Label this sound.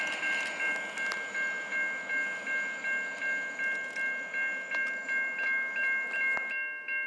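crossing bell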